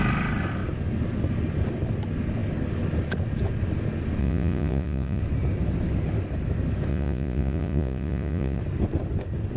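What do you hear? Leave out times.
ATV engine running under way on a trail.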